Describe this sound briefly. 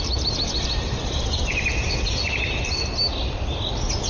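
Several songbirds chirping and trilling over a steady low rumble of outdoor ambience.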